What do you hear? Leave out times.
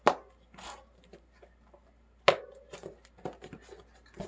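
Ritchey Z-Max tubeless mountain-bike tyre being worked onto its rim by hand.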